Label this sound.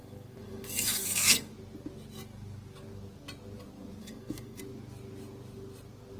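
knife sharpening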